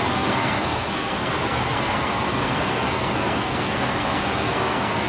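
Steady rushing noise at a working house fire: fire apparatus running in the street and water spraying from hose streams, with no single event standing out.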